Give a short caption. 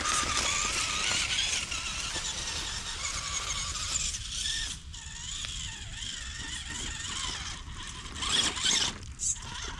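Small RC crawler's electric motor and gears whining, rising and falling with the throttle as it climbs over a pile of logs.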